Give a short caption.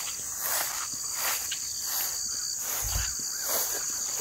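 Insects chirring steadily in a high band.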